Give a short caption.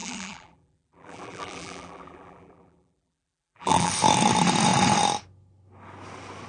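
A man snoring.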